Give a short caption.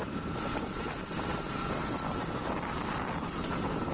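Strong wind rushing and buffeting over the microphone of a moving motorcycle, with the motorcycle's engine running steadily underneath.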